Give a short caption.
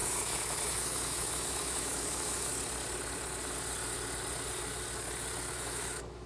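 Bandsaw running and cutting along a traced outline in thick wood stock, a steady whine over the noise of the blade in the wood.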